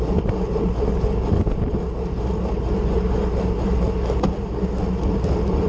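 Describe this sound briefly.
Wind rushing over the microphone of a handlebar-mounted action camera on a road bike sprinting at about 35 mph, with tyre and road rumble.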